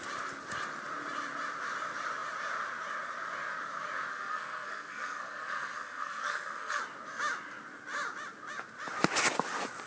Bosque crows
Crows gather in huge numbers in the Bosque around Albuquerque
birds, crows, birdsong, forest, field-recording, nature, bird